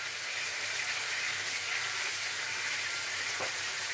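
Minced beef sizzling steadily in a frying pan, with a single light knock near the end.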